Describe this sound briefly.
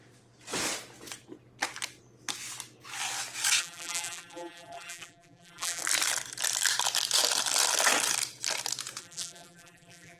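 Packs of hockey cards from a Series One tin being opened by hand.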